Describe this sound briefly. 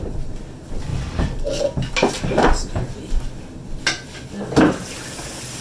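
Kitchen clatter: a string of short, irregular knocks and clinks as dishes and a cup are handled.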